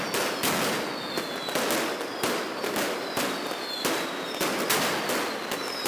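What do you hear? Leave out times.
Manual mascletà: firecrackers lit by hand going off in a rapid, unbroken run of sharp bangs.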